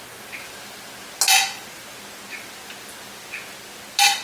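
A metal spoon clinking against a stainless-steel bowl while tomato sauce is spooned out: two sharp ringing clinks, about one and a half seconds in and again near the end, with a few faint taps between.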